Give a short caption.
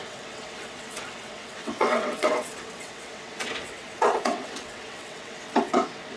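A metal utensil knocking and scraping against a stainless-steel deep fryer as French fries are taken out of the oil, in a series of irregular sharp clinks. Behind them is a faint steady frying sizzle.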